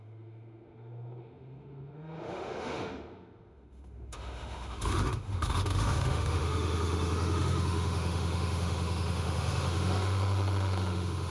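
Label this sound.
car engine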